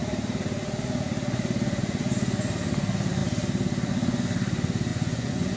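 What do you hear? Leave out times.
A small engine running steadily at an even pitch throughout.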